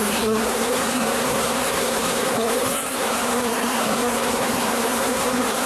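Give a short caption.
A colony of honeybees buzzing at the entrance hole of their nest in a wooden wine barrel: a steady, dense hum of many wings at several overlapping pitches, briefly louder a couple of times.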